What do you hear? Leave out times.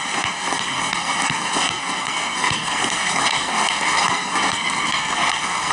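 An audience applauding.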